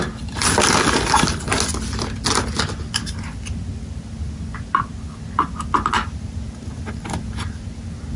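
Plastic packaging rustling and crinkling, then scattered small clicks and taps of plastic pieces being handled.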